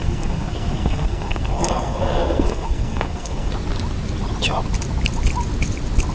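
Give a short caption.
Handling sounds of landing a small hampala on ultralight spinning tackle.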